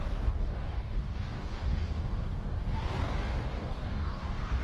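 Sea waves washing up on a beach, with wind buffeting the microphone; the wash of a wave swells up about two and a half seconds in.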